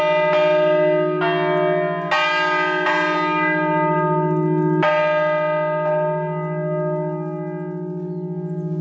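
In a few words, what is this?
church bells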